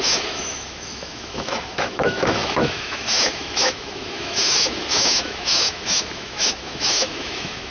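Aerosol can of carburetor cleaner sprayed onto a small-engine carburetor in about a dozen short bursts, each a quick hiss. A few light knocks come about two and a half seconds in.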